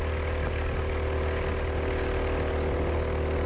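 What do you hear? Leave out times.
A Mokai motorized kayak's single-cylinder four-stroke engine runs at a steady, constant speed through a prototype ES-kape 2.0 muffler.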